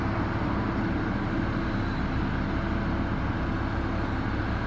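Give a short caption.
Heavy diesel engines of road-building machines, a motor grader and a Sakai road roller, running steadily at close range with a deep rumble.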